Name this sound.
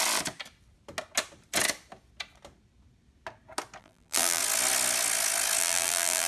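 cordless ratchet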